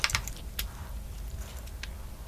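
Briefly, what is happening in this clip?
Close-miked chewing and crunching of food, with many short crisp crunches over a steady low hum.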